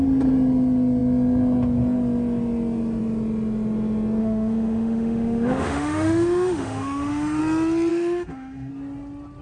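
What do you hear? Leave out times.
Supercharged Dodge Hellcat V8 accelerating hard.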